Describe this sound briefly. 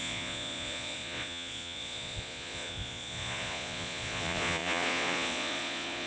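Model helicopter flying overhead: a high, wavering whine that swells and fades as it passes back and forth.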